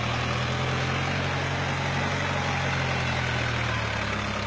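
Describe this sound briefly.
A Ford farm tractor's engine running steadily under load as it pulls a plow through soil.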